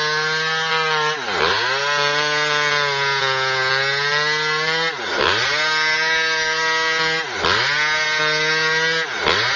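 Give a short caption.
Small Maestro two-stroke chainsaw running at full throttle, ripping a felled coconut palm trunk lengthwise.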